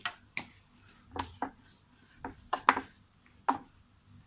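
Yeast bun dough being kneaded by hand on a wooden board: a series of soft, irregular thumps and slaps, about nine in under four seconds, as the dough is pressed down and turned.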